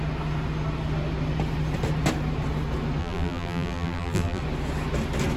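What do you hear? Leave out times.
Steady low mechanical hum of a workshop, with a few short metallic clicks and clinks.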